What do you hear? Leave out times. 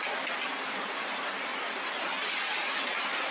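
Steady hissing background noise, with a few light clicks of plastic-jacketed cables being set down on a wooden table.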